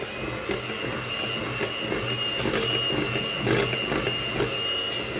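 Electric hand mixer running with a steady whine, beating eggs, sugar and oil into cake batter in a glass bowl, with a few sharp ticks along the way.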